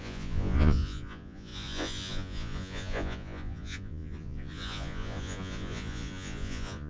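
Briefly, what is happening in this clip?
Spinning reel being cranked to bring in a hooked fish.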